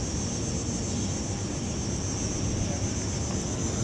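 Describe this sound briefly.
A continuous high-pitched buzz of summer insects over a low, steady rumble.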